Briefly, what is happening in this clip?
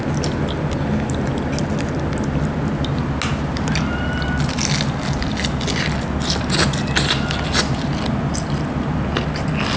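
Close-miked eating: chewing with scattered short crunches and clicks of bites, over a steady low hum.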